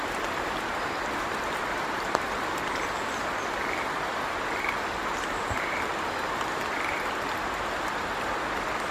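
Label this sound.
frog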